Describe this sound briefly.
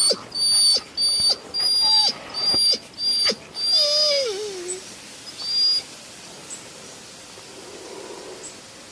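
Dog whining.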